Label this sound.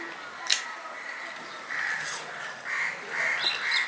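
crow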